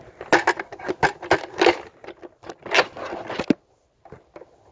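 Hard plastic clicks and clacks as a Nerf blaster is handled and its priming handle worked: a quick, uneven run of sharp clicks that stops about three and a half seconds in.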